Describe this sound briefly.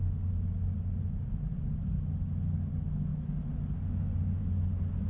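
A ferry's diesel engines droning steadily with a low hum, heard on board while the ship is under way.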